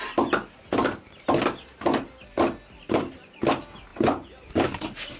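A steady rhythm of short, sharp beats, a little under two a second, about eleven in all.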